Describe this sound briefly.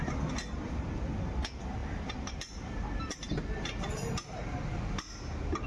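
Wheel nuts being loosened with a socket on a long steel bar: scattered metallic clinks and sharp knocks as the socket is worked on and off the nuts.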